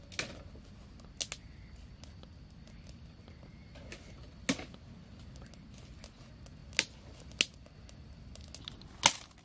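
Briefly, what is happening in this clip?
Dry sticks and twigs being handled and snapped, with rustling of brush and a series of sharp, irregular cracks.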